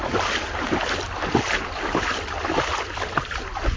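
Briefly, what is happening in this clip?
Wind buffeting the microphone with a low rumble over the wash of small waves on the shore.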